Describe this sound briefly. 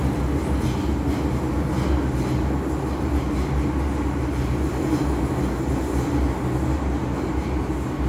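MTR M-Train electric multiple unit running through a tunnel, heard from inside the car: a steady loud rumble with a motor whine.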